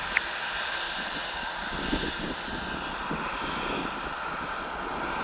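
Steady distant drone of a farm machine's engine working across a field, with a short gust of wind buffeting the microphone at the start.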